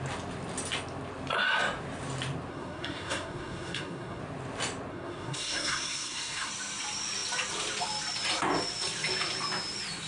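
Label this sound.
water tap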